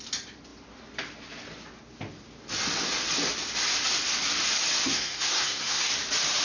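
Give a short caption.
A few light knocks and rustles of things being handled in a cardboard box.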